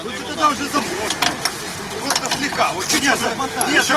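Background chatter of several onlookers talking at once, with a few short sharp clicks or knocks in the middle.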